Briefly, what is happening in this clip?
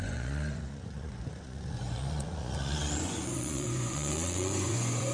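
Off-road 4x4 engine revving hard over rough ground, its pitch rising and falling again and again as the throttle is worked.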